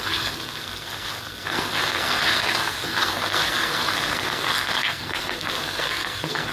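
Metal spatula stirring and scraping broken jaggery in hot ghee in a metal kadhai, with a soft sizzle as the jaggery melts. A few sharper scrapes come about five seconds in.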